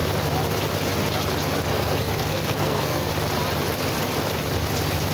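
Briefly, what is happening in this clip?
Steady rain with wind buffeting the microphone, over a steady low engine hum.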